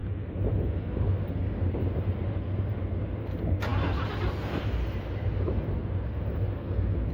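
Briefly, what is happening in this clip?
Steady low rumble of road and traffic noise while riding.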